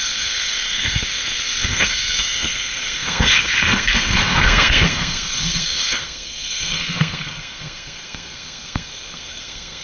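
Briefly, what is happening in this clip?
Hypertherm Powermax 125 plasma torch cutting 5 mm steel plate on a CNC burn table: the plasma arc makes a steady, loud hiss.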